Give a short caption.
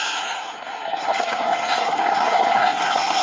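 Scuba diver breathing through a regulator underwater.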